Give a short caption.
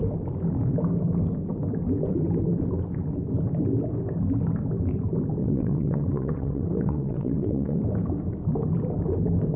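Thick underwater bubbling: a dense, continuous stream of bubbles heard under water, a low, muffled churning flecked with many small pops.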